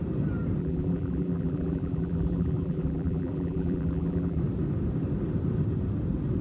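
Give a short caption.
Steady, low cabin noise of an Airbus A320-200 climbing after take-off: engines and airflow heard from inside the cabin over the wing.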